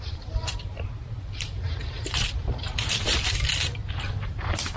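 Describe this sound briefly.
Aluminium alloy tent pole sections clinking and clicking as they are unfolded and fitted together, in irregular clusters of sharp metallic ticks.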